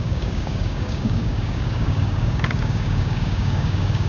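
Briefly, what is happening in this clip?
Steady low rumble of wind on the microphone.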